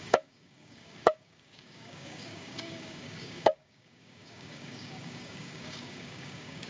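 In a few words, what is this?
chopping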